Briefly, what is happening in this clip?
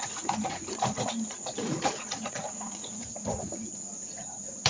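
Milky homemade juice sloshing inside a plastic bottle as it is shaken hard.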